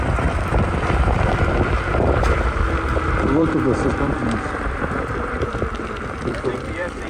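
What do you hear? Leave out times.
Wind rushing over the microphone and tyre noise on wet asphalt as an electric unicycle rides along.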